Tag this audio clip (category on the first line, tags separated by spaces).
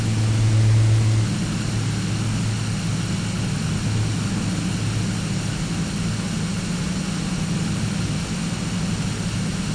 Soundscapes > Nature
meadow nature natural-soundscape